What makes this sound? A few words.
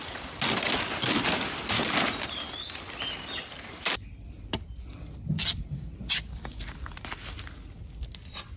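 knife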